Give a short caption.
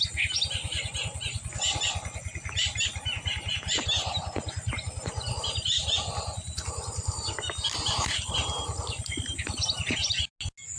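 Birds chirping and calling again and again over a steady high insect hum.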